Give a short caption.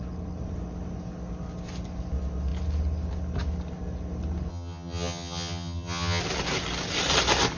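Thin plastic bag crinkling and rustling as it is wrapped and squeezed tightly around a tortilla wrap.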